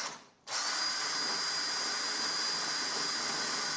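Cordless drill pre-drilling a hole through a plastic side-skirt extension: a brief burst of the trigger, then from just under a second in a steady run with a constant high whine.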